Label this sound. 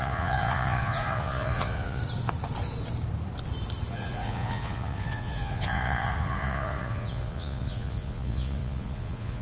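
rooster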